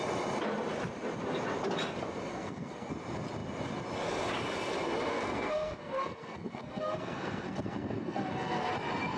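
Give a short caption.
Freight train of bogie aggregate hopper wagons passing close by, wheels rumbling and clattering over the rail joints with a steady loud roll. Thin squealing tones from the wheels ride over the rumble.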